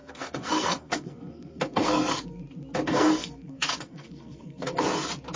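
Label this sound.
cordless drill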